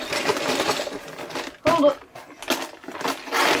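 Cardboard box lid being slid up off its inner box: a steady papery scraping and rubbing, broken by a brief voice sound about two seconds in.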